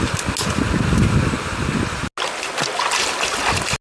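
Dry twigs rustling and knocking, with one sharp snap about half a second in. Then, after a cut, bare feet wade and splash through shallow river water.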